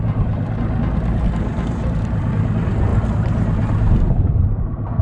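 Boat's Mercury outboard motor idling with a steady low hum, under a hiss that eases off about four seconds in.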